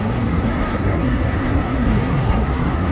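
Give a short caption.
Sportbike engine running at a steady cruise, its note drifting slightly up and down, under heavy wind rush on the microphone.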